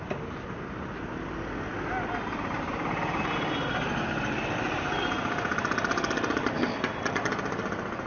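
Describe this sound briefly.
Busy city street traffic: a steady wash of car, scooter and bus engines and tyres, with several short horn beeps scattered through and people talking around.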